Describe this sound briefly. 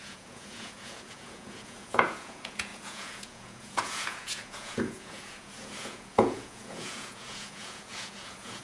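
Small plastic rolling pin rolling out fondant on a bamboo cutting board.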